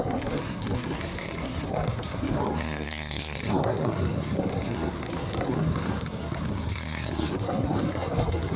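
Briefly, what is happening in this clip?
Steady engine drone and road noise of a vehicle on the move, heard from on board as it rides through traffic.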